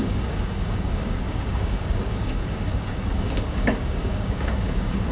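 A few faint, short clicks as a screw is turned in by hand into a metal plate, over a low steady hum.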